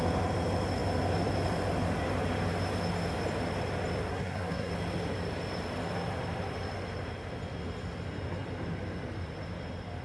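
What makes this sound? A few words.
freight train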